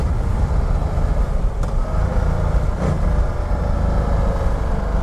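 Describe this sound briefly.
Ducati Multistrada 1200 DVT L-twin engine running under a closed throttle as the bike slows and shifts down through the gears, with a steady low wind rumble.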